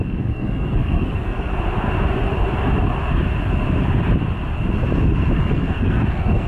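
Rolls-Royce Trent 700 jet engines of an Airbus A330-300 at taxi power: a steady rumble with a thin, steady high whine on top.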